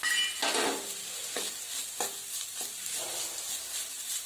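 Wooden spatula stirring and scraping a dry beef brain and egg thoran in a frying pan, over a steady low sizzle. Near the start come two sharp knocks against the pan, the first with a short metallic ring, followed by several softer scraping strokes.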